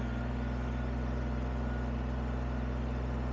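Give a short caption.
Kubota BX23S sub-compact tractor's three-cylinder diesel engine running steadily at a low, even speed.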